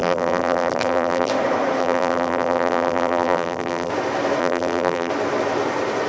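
Vintage milling machine running under power while a boring bar cuts the bore of a lathe drive mount: a steady machine drone with a held hum, a little quieter from about halfway, and two light ticks about a second in.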